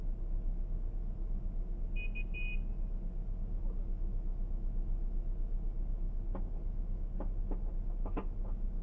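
Car engine idling with a steady low rumble inside the cabin. About one and a half seconds in, three quick high-pitched horn beeps signal a car blocking the way to move off. A few light clicks come near the end.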